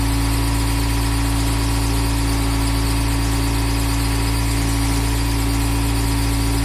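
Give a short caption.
JCB backhoe loader's diesel engine running steadily under way, heard from inside the cab: a constant low rumble with a steady whine over it.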